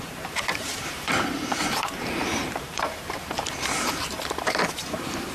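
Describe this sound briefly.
Scattered light clicks and taps with soft rustling at irregular intervals, from hands handling a homemade slingrifle with an arrow fitted in its nock holder.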